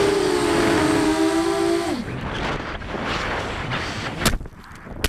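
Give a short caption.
FPV acro drone's electric motors whining.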